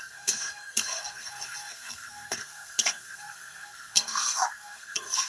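A long metal spatula stirring and scraping thick frying masala in a metal kadai. It clinks against the pan at an uneven pace, about one to two knocks a second, the masala being fried until the oil separates.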